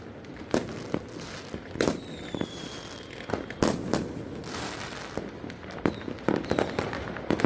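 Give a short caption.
Many fireworks and firecrackers going off from many places at once.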